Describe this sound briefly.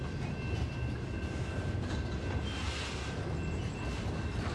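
Double-stack container well cars rolling past: a steady rumble of steel wheels on rail with scattered clicks over the rail joints and a steady high-pitched wheel squeal.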